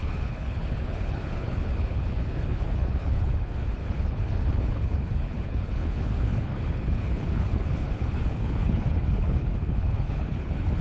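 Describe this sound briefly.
Wind buffeting the microphone of a moving car's camera: a steady low rumble mixed with the car's road and tyre noise.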